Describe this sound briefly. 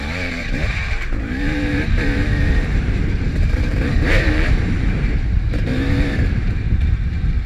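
Off-road dirt bike engine heard from on board, revving up and falling back again and again as the rider accelerates and backs off along a rough trail.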